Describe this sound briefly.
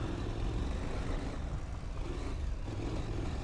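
KTM adventure motorcycle engine running under load as the bike climbs a rough gravel track, heard close from the rider's helmet with wind noise over the microphone and a couple of sharp clicks of stones under the tyres.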